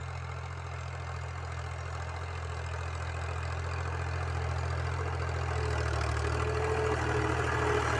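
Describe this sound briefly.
Al-Ghazi farm tractor's diesel engine running steadily under load while pulling an 11-tine cultivator through ploughed soil.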